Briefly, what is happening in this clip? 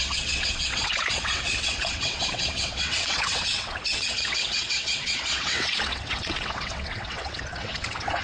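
Shallow muddy paddy-field water splashing and sloshing as hands stir and grope through it for snakehead fish, with several sharper splashes. Birds chirp in the background.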